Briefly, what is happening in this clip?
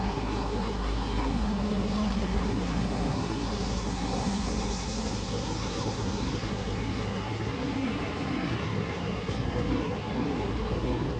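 Malaxa diesel railcar's engine running steadily as the railcar approaches and draws alongside, growing louder throughout.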